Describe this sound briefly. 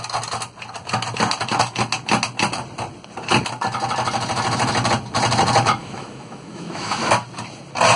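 1962 Olympia Splendid 33 portable typewriter being typed on: fast runs of key and typebar clacks against the platen, broken by short pauses.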